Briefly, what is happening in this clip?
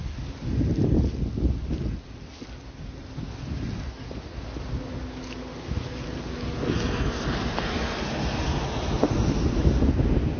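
Wind buffeting a phone's microphone: a low rumbling noise that swells and fades in gusts.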